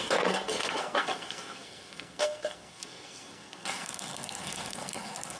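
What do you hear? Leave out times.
Wood campfire crackling, with dense sharp pops and snaps.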